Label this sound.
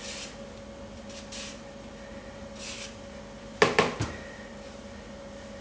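zester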